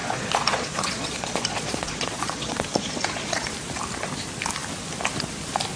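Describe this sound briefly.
Boxer dog chewing a pretzel: irregular crunches and wet mouth clicks.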